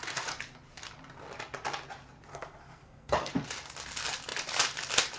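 Plastic trading-card pack wrapper crinkling and tearing as it is opened by hand, a run of soft crackles with a light knock about three seconds in, after which the crinkling is denser.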